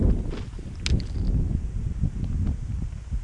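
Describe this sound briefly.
Wind buffeting a camera microphone.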